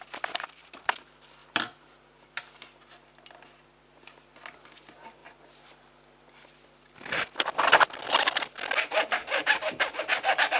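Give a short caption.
Small hacksaw cutting through a plastic pen barrel.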